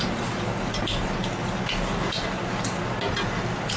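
A few light clicks and taps from a butter-grilled shrimp being picked off an electric grill pan and brought to the mouth, over a faint steady hiss.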